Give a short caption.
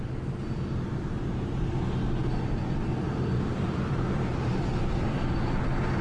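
Claas Lexion combine harvester running under load while harvesting barley: a loud, steady engine and threshing drone with a constant low hum, swelling slightly now and then.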